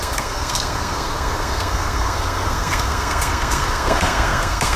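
Small sharp clicks of the metal plate and plastic parts of a Blaupunkt six-disc in-dash CD changer mechanism being pried and handled, a few scattered with two close together near the end, over a steady low background rumble.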